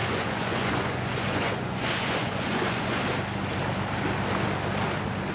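Water rushing and splashing along the hull of a yacht under way, rising and falling, over a steady low engine hum, with wind on the microphone.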